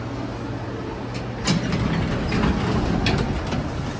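Elevator landing doors sliding open: a sharp clunk a little before halfway, then about two seconds of rumbling door travel with a few clicks, over a low steady hum.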